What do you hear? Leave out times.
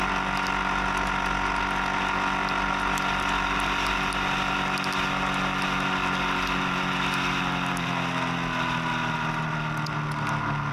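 Motorcycle engine running at road speed under a rush of wind noise.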